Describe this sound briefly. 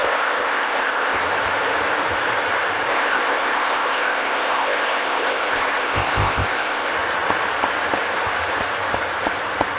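Large audience applauding steadily after a speech.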